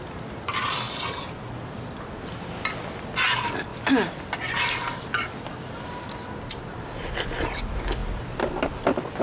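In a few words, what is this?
cutlery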